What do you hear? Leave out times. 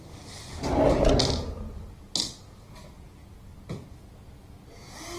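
Handling sounds of objects being moved around a desk.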